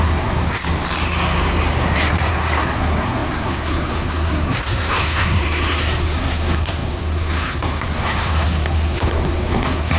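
Pages of a glossy comic book turned by hand: a few soft paper swishes and flicks, the sharpest about a half, four and a half and eight and a half seconds in, over a steady low hum.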